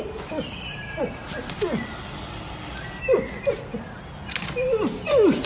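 A dog whining in a string of short, falling whimpers, about a dozen of them, a few louder near the end.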